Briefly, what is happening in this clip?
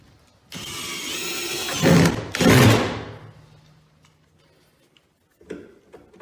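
Kobalt 24-volt cordless drill driving screws through a steel mounting plate into a wooden wall board. It runs in short bursts.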